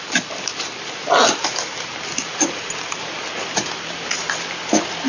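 Baby macaque giving short, sharp squeaks and cries, the loudest one about one and a half seconds in.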